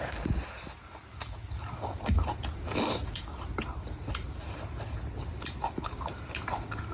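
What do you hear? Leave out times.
Close-up sound of a person biting and chewing cooked mutton goat head: many short, irregular sharp mouth and bite sounds over a steady low hum.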